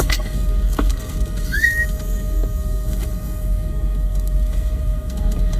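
Steady low hum of a car idling, heard from inside the cabin, with a few light clicks near the start and about a second in and a short rising chirp about two seconds in.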